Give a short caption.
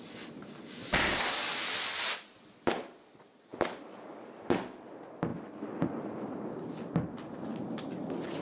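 Aerial fireworks bursting overhead: sharp bangs over a continuous crackle.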